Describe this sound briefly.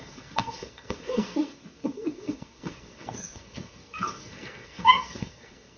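Puppy making short whimpers and play noises while wrestling with a cat, in brief scattered sounds.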